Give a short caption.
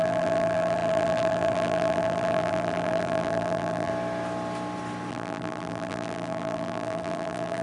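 Air blower supplying a fine bubble diffuser, running steadily with a constant multi-tone hum.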